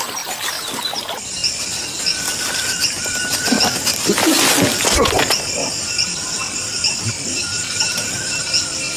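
Night-time nature ambience of insects chirping: many short, repeated chirps at several high pitches. A brief, louder burst of noise comes about halfway through.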